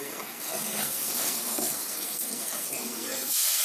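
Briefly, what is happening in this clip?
A metal spoon clinks in a small pan of cashews frying in ghee.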